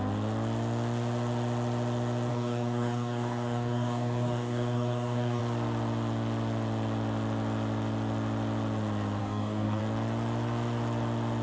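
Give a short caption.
Airboat's stock Yamaha Apex four-cylinder four-stroke engine and Whirlwind Excalibur propeller running loud.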